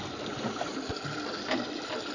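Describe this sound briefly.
Water trickling and churning in a boat's live bait tank over a steady pump hum, with a few light taps along the way.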